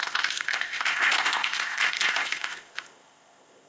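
Clear plastic packet crinkling as a small ESC is worked out of it by hand. The crinkling stops after nearly three seconds, followed by a single click.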